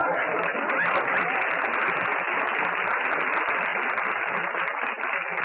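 Studio audience laughing and applauding, a dense patter of clapping that tapers off near the end.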